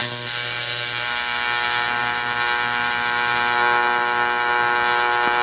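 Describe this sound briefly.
AC TIG welding arc on an aluminum casting.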